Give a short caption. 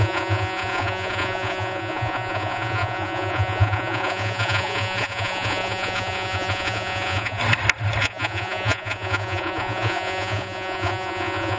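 A mud-bog car's engine revving up and down hard as it churns through a mud pit, heard from inside the cab.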